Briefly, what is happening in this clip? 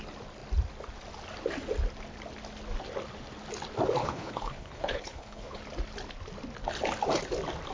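Seawater washing against shoreline rocks, trickling and splashing in small irregular surges.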